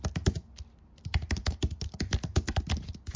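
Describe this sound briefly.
Typing on a computer keyboard.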